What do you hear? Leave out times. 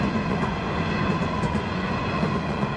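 Long freight train of hopper wagons rolling past close by: a steady, loud rumble of wheels on rail with a steady high-pitched tone over it.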